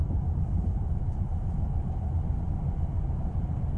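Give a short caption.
Hokkaido Shinkansen train running at speed, heard from inside the passenger cabin: a steady low rumble.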